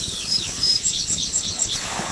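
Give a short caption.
Birds chirping: many short, quickly falling chirps, repeated irregularly, with a thin high whistle-like tone drawn out above them at times.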